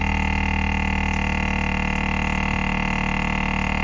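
Countertop food vacuum sealer's pump motor running with a steady hum as it pulls the air out of the bag, then cutting off abruptly near the end once the bag is drawn tight.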